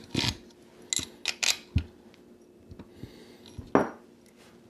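Scattered metallic clinks and knocks of a Holley 4160 four-barrel carburetor being handled and stood on steel bolt legs, the bolts and nuts tapping against its body and the table; the sharpest knock comes about four seconds in.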